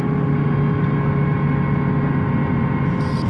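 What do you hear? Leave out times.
Jet airliner cabin noise in flight: a steady, loud rumble with an engine hum.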